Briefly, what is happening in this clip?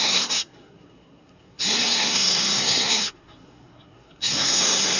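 Cordless drill with a Forstner bit boring shallow counterbore holes into construction-grade lumber, each hole drilled until the bit sits flush with the board.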